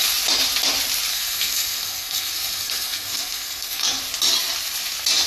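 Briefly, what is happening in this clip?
Sliced onions sizzling in hot oil in a kadhai, stirred with a metal slotted spatula that scrapes and knocks against the pan.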